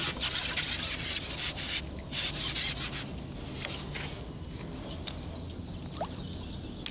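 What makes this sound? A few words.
fishing tackle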